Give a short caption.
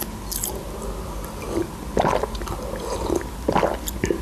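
Close-miked chewing of a mouthful of soft cake: wet mouth smacks and small clicks.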